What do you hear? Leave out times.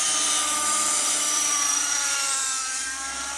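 Align T-Rex 600 nitro RC helicopter in flight, its glow engine and rotor blades running with the pitch rising and falling again and again as it manoeuvres.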